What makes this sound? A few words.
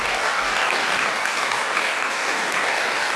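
applause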